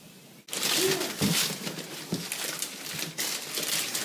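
Plastic packaging crinkling and rustling in irregular bursts as a toddler's hands rummage in a plastic-wrapped pack of paper towels. It starts suddenly under a second in, after faint room tone.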